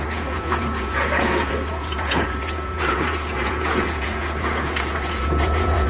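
Scorpio SCR35PL label finisher running a job: its CE5000-40 cutting plotter and feed rollers working as the label web feeds through, with a steady hum and a thin steady tone under scattered clicks and paper rustles. The hum gets louder about five seconds in.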